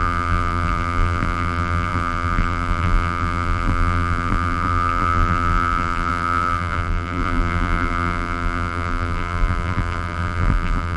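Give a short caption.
BMW R1150GS Adventure's flat-twin boxer engine running on a gravel track. Its pitch dips and rises a few times as the throttle is rolled off and on, with small stones ticking against the bike.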